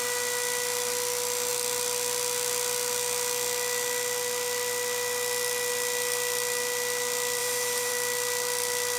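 Steady electrical whine from a high-voltage hairpin circuit powering a microwave oven's AC fan motor: one even tone with higher overtones over a constant hiss.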